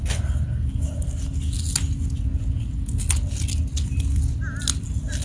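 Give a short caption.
Spinach leaves and stems rustling, crackling and snapping as seedlings are pinched off by hand to thin them: a scattered series of short crackles over a low, steady rumble.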